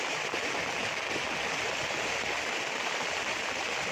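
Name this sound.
rain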